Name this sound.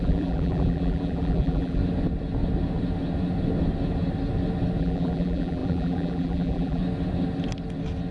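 vehicle engine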